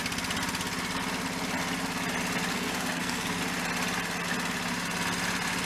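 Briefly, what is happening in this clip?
1964 Deutz D15 tractor's single-cylinder air-cooled diesel engine running steadily under load while pulling a plough.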